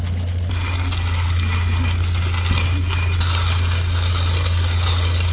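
Coffee beans ticking into a hand-crank coffee grinder, then the grinder turned by hand and steadily crunching the beans, stopping near the end. A steady low hum runs underneath.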